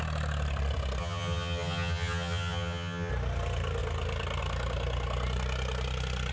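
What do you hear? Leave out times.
Preet 955 tractor's diesel engine running steadily while the tractor is reared up on its rear wheels in a wheelie.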